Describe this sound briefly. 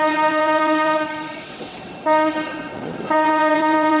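Locomotive horn sounding one steady, bright note in blasts.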